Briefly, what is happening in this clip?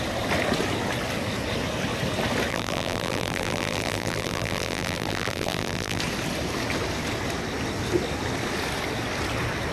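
Steady rush of water at a rocky bank, with a few brief splashes and knocks scattered through it.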